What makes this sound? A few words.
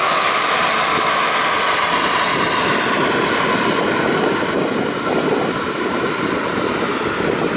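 tractor engine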